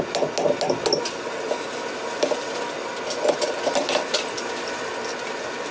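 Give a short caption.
Blacksmith's hammer striking a red-hot steel cross on an anvil, in quick runs of blows with short pauses between.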